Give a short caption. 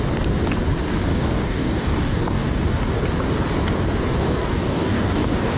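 Heavy surf breaking and washing over rocks, a steady rushing noise, with wind buffeting the microphone.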